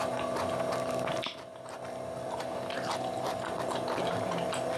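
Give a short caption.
Close-miked chewing and wet mouth sounds of someone eating paneer chilli by hand, with many short sharp clicks and smacks.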